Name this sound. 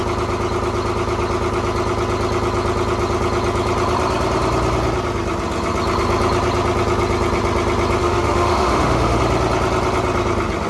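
diesel engine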